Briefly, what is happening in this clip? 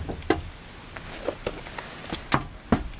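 Hands handling camping gear on a hard table.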